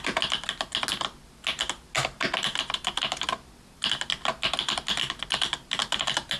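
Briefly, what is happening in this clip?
Fast typing on an AL.BOK mechanical keyboard fitted with stock SP-Star Meteor White 57g linear switches, an aluminium plate and GMK keycaps: a rapid run of keystroke clacks broken by a few brief pauses.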